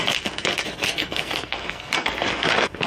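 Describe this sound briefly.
A plastic-foil snack bag being cut open with scissors and crinkled.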